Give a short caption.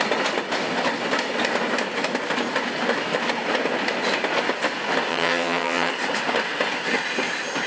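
An EN57 three-car electric multiple unit passes, its wheels clattering over the rail joints and points.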